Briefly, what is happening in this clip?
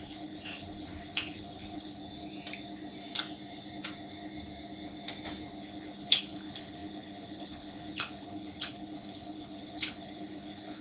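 Eating roti and chicken curry by hand from a steel plate: about ten scattered sharp, wet clicks and smacks of chewing and handling the food, over a steady low hum.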